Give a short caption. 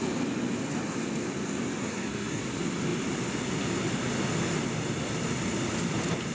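Loaded freight wagons rolling past at close range: a steady rumble of steel wheels on the rails.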